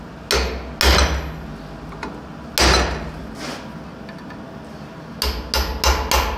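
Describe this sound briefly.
Blacksmith's hammer striking red-hot steel on an anvil.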